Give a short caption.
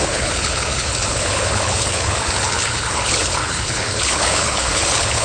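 Water from a garden hose spraying onto a pool filter grid and splashing on concrete.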